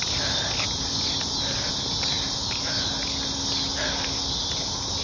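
Steady, high-pitched chorus of insects such as crickets, with light footsteps on a paved path about twice a second.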